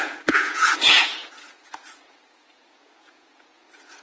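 Handling knocks and rubbing of a Kydex cheek rest on a rubber-overmolded rifle stock: three sharp knocks about half a second apart in the first second or so, with scuffing between them.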